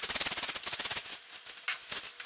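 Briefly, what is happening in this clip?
Paper pattern being picked and peeled by hand off a scroll-sawn wooden fretwork panel: irregular small crackles, rips and fingernail scratches of paper on wood.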